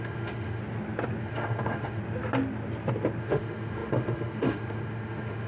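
Scattered light clicks and knocks of a Gallagher M600 fence energizer's plastic case being handled and fitted back together on a workbench. One sharp knock, the loudest sound, comes about three-quarters of the way through.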